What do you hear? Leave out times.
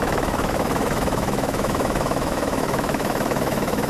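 Steady rushing noise of a camera helicopter's rotor and engine mixed with wind.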